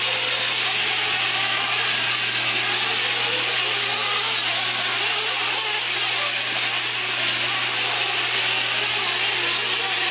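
Several 1/8-scale nitro truggies' small two-stroke glow-fuel engines running together at high revs, a dense, steady, high-pitched buzz with pitches that waver up and down as the cars throttle and brake around the track.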